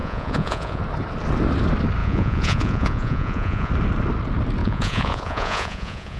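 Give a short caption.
Wind rumbling on the microphone of a pole-mounted camera carried by a rider moving on a Onewheel electric board.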